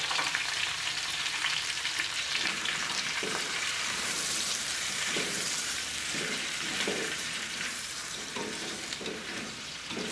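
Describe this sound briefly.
Sliced cucumber sizzling in a hot wok with fried garlic and dried shrimp, stirred and scraped with a wooden spatula. The sizzle is loudest just after the cucumber goes in and dies down steadily, leaving the irregular scrapes and knocks of the spatula against the wok.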